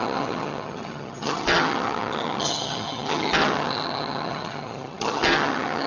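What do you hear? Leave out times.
Squash rally.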